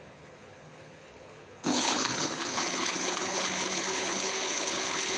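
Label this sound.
blender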